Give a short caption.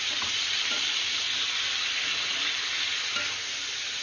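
String beans and pork sizzling steadily in hot oil in a stainless steel wok while being stirred with a spatula, with a few faint knocks of the spatula against the pan.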